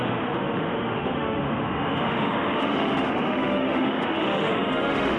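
Loud, steady city street traffic noise: engines and tyres of passing buses and cars, getting a little louder around the middle as a bus goes by close.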